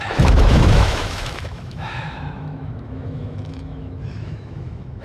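A sudden loud rushing burst of noise about half a second in, heaviest in the low end, dying away over about a second. A faint steady low hum follows.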